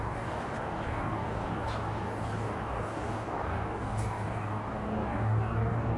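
Steady outdoor background noise with a constant low hum, with faint high chirps and light clicks scattered through.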